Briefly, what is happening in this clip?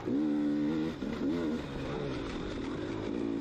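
Dirt bike engine revving up and down over and over as the rider works the throttle and gears.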